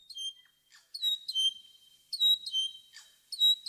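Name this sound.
saddleback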